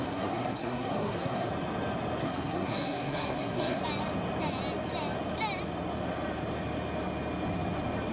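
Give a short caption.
Steady road and engine noise heard inside a moving car.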